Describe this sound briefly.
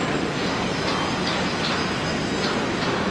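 Steady construction-site din.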